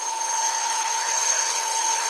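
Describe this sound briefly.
Electric 450-size radio-controlled helicopter (450 PRO) in flight: the motor and rotor give a steady whine.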